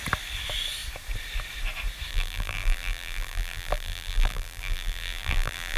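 Footsteps on a sand and pebble beach, irregular crunching steps about two a second, with wind rumbling on the microphone and the steady hiss of surf behind.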